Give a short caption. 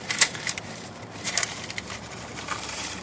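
Cars driving slowly in a line, engines and tyres running at low speed, with a few sharp clicks and faint voices.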